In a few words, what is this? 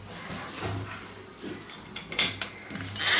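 cordless drill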